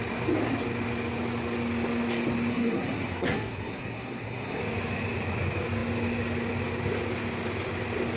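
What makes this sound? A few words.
metal clank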